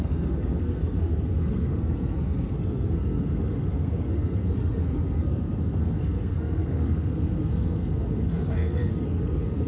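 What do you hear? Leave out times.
Airbus A320 cabin noise on approach: a loud, steady low rumble of the engines and airflow over the fuselage.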